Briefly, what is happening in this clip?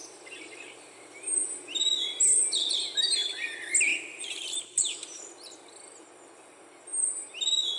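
A chorus of several songbirds chirping and singing: dense, overlapping short high calls and trills over a steady low background noise.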